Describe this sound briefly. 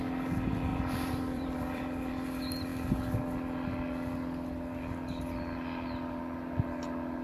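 Propeller airplane engine running with a steady, unchanging hum.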